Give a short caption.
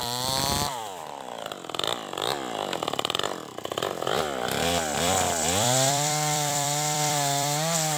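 Stihl 070 two-stroke chainsaw cutting through a dry dead log, its engine pitch repeatedly rising and falling as the saw is revved and loaded in the cut. The engine drops back briefly a few times between cuts.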